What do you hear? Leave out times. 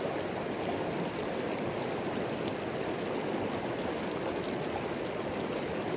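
Shallow river flowing over rocks: a steady rush of water with no breaks.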